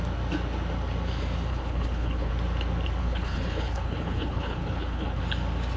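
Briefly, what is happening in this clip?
Close-up biting and chewing of a chicken Crunchwrap with a Cheez-It cracker inside: small crisp crackles scattered throughout, over a steady low hum.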